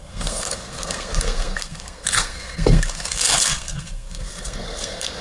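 Foil wrapper of a trading card pack being opened by hand: a series of short crinkling rustles and rips, the loudest about three seconds in.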